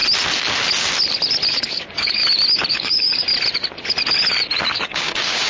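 Wind rushing and buffeting over the microphone of a moving bicycle. A high, wavering whistle-like tone comes and goes through it.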